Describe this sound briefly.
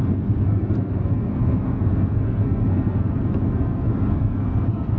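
Steady cabin noise of an Airbus A380 in cruise: a low hum with a constant rush of airflow.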